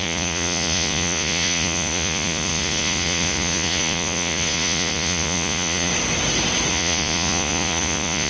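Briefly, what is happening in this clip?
Night insects chirping steadily outdoors.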